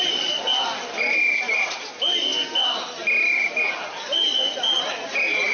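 Mikoshi carriers chanting "wasshoi" in rhythm, with whistles blown to the beat. Each whistle call is a long note then a short one, about once a second, alternating between a higher and a lower whistle.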